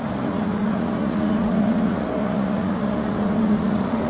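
Heavy forging press machinery running with a steady hum of constant pitch over a faint hiss, with no strikes or impacts.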